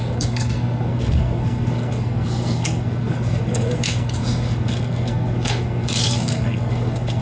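Forks clinking and scraping against dinner plates as people eat: a scattering of sharp clicks, with a longer scraping sound about six seconds in, over a steady low hum.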